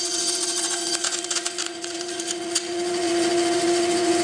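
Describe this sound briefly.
Bandsaw cutting lengthwise through a plastic USB flash drive and its metal connector: a steady motor hum under a high whining rasp from the blade in the cut.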